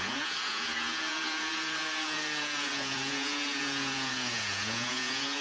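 Handheld angle grinder spinning up and cutting metal: a steady whine that sags slowly and dips sharply about four and a half seconds in as the disc bites, then recovers and stops near the end, over a steady background hiss.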